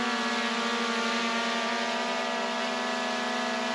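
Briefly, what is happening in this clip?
DJI Air 2S drone's propellers whining steadily while it hovers and drifts away, the sound slowly fading.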